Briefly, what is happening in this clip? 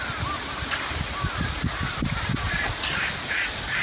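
Bird calls.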